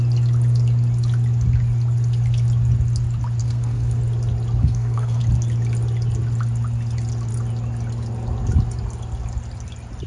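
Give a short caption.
A steady low hum with a few overtones over trickling and dripping water.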